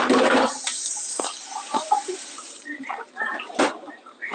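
Kitchen tap running water into the sink for about three seconds, then shut off, followed by quieter handling sounds and a couple of sharp knocks.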